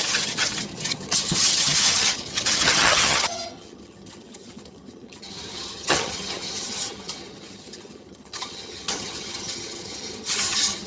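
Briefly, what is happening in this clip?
Aluminium foil crinkling and rustling as it is handled, with scattered small clicks and knocks.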